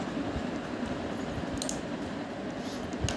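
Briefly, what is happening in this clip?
Computer mouse and Shift key clicking.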